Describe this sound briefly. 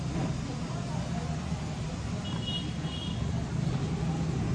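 Busy background of voices over a steady low rumble of road traffic.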